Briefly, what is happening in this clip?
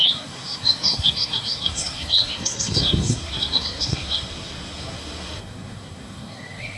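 Wild birds singing.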